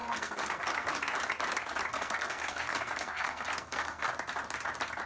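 Audience applauding: many hands clapping together at a steady level, thinning out to a few scattered claps near the end.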